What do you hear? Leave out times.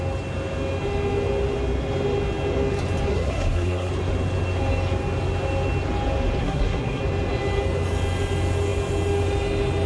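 Skid steer's diesel engine running steadily under load while its grapple bucket works railroad ties, with steady whining tones over the engine.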